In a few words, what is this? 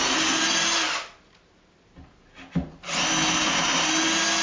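cordless drill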